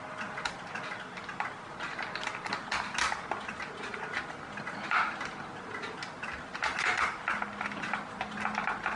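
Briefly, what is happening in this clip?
Irregular small clicks and taps of a metal precision screwdriver and plastic toy-tank parts being handled.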